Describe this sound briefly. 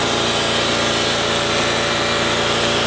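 TimberKing 1220 bandsaw mill running steadily, its band blade cutting through a mesquite log over the engine's steady running.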